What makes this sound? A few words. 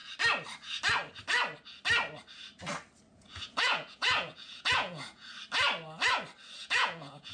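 dog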